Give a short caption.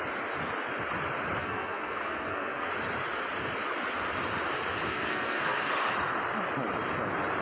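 Surf breaking along a reef edge and washing across shallow water in a steady rush, with wind buffeting the microphone.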